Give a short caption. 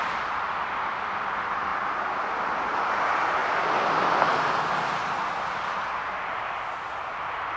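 Road traffic passing close by.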